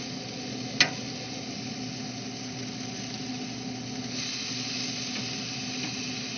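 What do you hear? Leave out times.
Steaks sizzling on a hot grill grate.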